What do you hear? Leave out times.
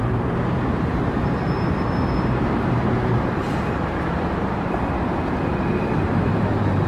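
Steady road traffic of buses and cars running past.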